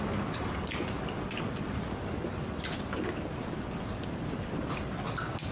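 Metal spoons clinking and scraping in small glass dessert cups of buko salad: scattered light clicks at irregular intervals, with soft chewing between them.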